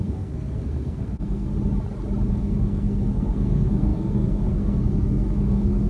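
Low, steady rumble of road traffic and engines heard from inside a car, with a steady engine hum that sets in about one and a half seconds in.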